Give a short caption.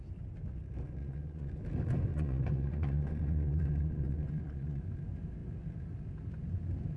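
Vehicle driving on a dirt road, heard from inside: a steady low rumble of engine and tyres on the sandy surface.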